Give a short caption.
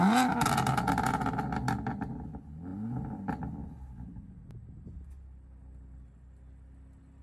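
BMW F80 M3's S55 twin-turbo straight-six, fitted with VRSF downpipes and Active Autowerke equal-length resonated midpipes.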